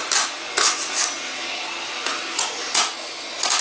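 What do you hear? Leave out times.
Single-edge razor blade scraping and trimming cured fiberglass and resin off the edge of a glassed wooden panel, in short sharp strokes that come singly and in quick runs with pauses between, over a steady faint hum.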